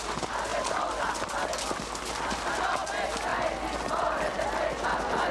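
Several horses' hooves clip-clopping at a walk on hard ground, an uneven stream of knocks, over the continuous murmur of many voices in a crowd.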